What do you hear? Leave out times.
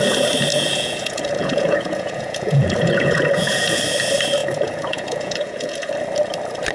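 Scuba diver breathing through a regulator underwater.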